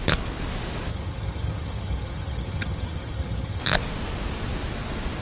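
Two sharp knocks about three and a half seconds apart: handling noise from a hand bumping the recording phone, over a steady low hiss.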